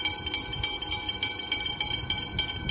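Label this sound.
crossing bell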